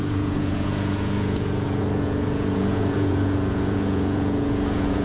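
Boat outboard motor running at a steady pitch while the boat trolls, under a constant rush of water and wind.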